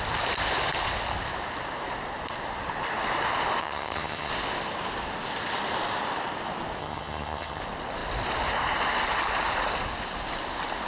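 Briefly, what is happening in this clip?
Sea surf washing in and out.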